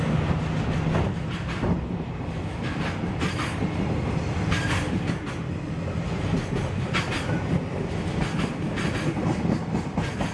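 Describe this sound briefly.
Long container freight train of loaded flat wagons passing close by: a steady rumble of steel wheels on rail, with irregular clickety-clack as the wheelsets cross rail joints.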